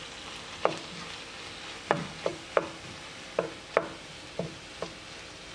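Diced chicken, onions and peppers sizzling in a nonstick frying pan while a wooden spatula stirs them. The spatula knocks against the pan about ten times.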